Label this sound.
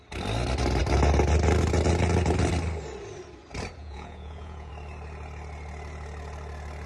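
diesel truck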